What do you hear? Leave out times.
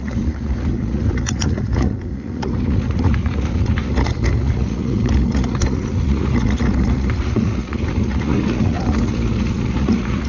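Mountain bike riding over a rough, loose trail: a steady rumble of tyres and wind on the microphone, broken by frequent sharp knocks and rattles as the bike hits bumps.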